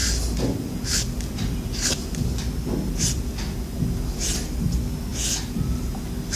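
Brush pen strokes on card: about seven faint, short scratchy swishes as the tip is drawn across the paper, the loudest near the end.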